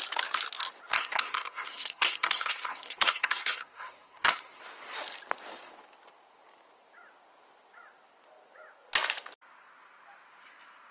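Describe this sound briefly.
BB air rifle being handled and reloaded: a long run of small metallic clicks and rattles mixed with rustling.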